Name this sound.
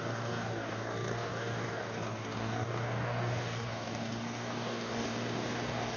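lawn mower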